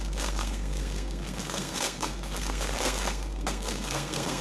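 Clear plastic packaging bag crinkling as it is handled, a steady run of crackles with a few louder ones around the middle.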